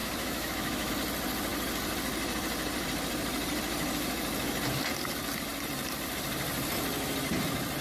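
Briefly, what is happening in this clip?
An old tractor's engine running steadily as it drives a band sawmill, with a few short knocks from logs being handled.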